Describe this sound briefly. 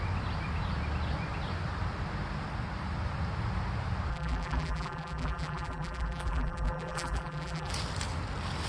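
Steady outdoor background noise, a low rumble with hiss above it.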